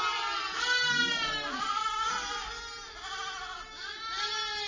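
Several lambs bleating, their wavering calls overlapping one after another with hardly a pause.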